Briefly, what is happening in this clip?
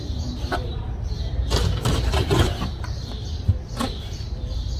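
Steel fence posts clattering against each other and the metal rack as they are handled and pulled out.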